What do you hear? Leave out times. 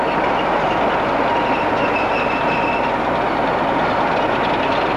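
Pair of BRCW Class 26 diesel-electric locomotives, Sulzer six-cylinder engines, running as the train moves slowly along the curved platform track.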